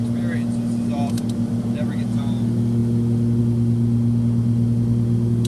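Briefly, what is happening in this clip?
Cessna 340's twin piston engines and propellers droning steadily, heard inside the cabin.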